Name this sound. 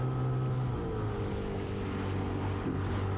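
boat motor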